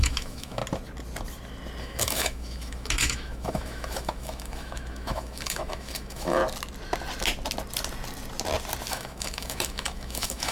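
A small cardboard trading-card box being opened with a box cutter: its plastic wrap crinkles and tears, with irregular crackling and a few sharp snaps and clicks.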